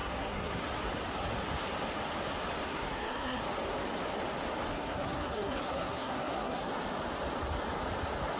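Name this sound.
ocean waves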